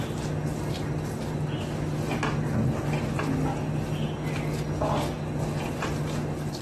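Spatula stirring a thick, moist mix of grated coconut, caramel and milk powder in a stainless steel pan: soft squishing with irregular light taps and scrapes against the metal.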